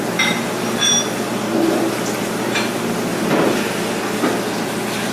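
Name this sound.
dishes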